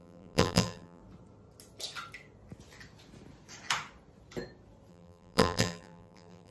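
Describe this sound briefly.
Eggs being cracked against the rim of a glass mixing bowl: a series of short, sharp taps and knocks.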